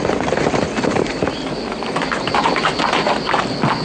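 Hoofbeats of ridden horses: an irregular clatter of hooves on hard, rocky ground.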